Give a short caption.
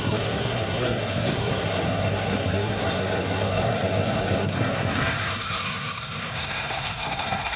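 A bench bandsaw running steadily, its blade cutting a curve through a wooden board with a constant hum and a thin whine.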